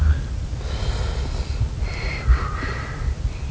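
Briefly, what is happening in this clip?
Low, uneven rumble of wind on the microphone, with a few faint breathy sounds from a person close by.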